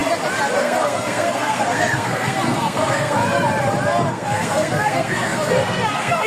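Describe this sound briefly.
Several people shouting and calling over one another, over the steady noise of flowing floodwater.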